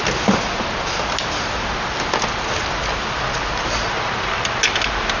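Scattered clicks and clacks of a handheld battery tester and its clamp leads being handled and clipped onto the battery terminals, over a steady shop hum. A double click comes about four and a half seconds in, after which a thin high whine holds steady.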